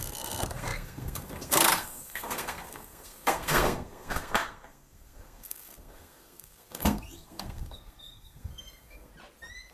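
A glass-paned entrance door being opened and shut: clicks and clatter from its handle and latch, and several sharp knocks and thumps, the loudest about one and a half and three and a half seconds in.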